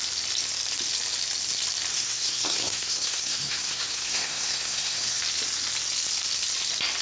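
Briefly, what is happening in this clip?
Turbot fillet with a crust of potato scales frying in butter in a pan, a steady sizzle throughout.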